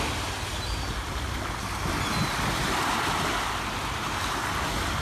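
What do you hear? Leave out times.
Small waves breaking and washing up a sandy beach.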